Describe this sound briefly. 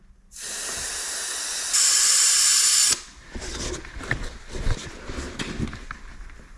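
Air hissing steadily out of the valve stem of a Honda Big Red three-wheeler's balloon tire as it is let down toward the 3–4 psi it runs at.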